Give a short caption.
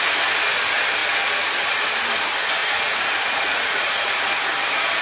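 Bongioanni 1300 band sawmill blade cutting lengthwise through a squared timber beam fed on the log carriage.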